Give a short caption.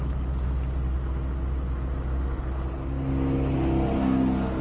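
Dual-motor electric scooter at speed, accelerating to about 30 mph. Wind buffeting the handlebar microphone and tyre roar make a loud, steady low rumble, with a thin whine from the hub motors rising slowly in pitch.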